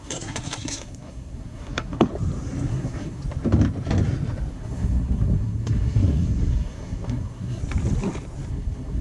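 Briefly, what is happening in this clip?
Hard plastic fishing lures and their hooks clicking and rattling against each other and the box as hands rummage through a plastic tackle box.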